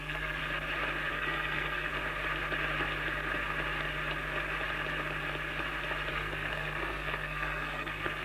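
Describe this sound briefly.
Large crowd applauding and cheering, starting suddenly and slowly dying away, heard through the hiss and steady mains hum of an old recording.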